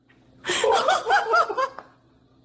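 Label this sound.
laughter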